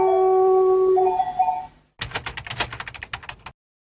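A held tone of a few steady notes that steps up in pitch about a second in, then rapid mechanical clicking, about a dozen clicks a second for a second and a half, that stops abruptly.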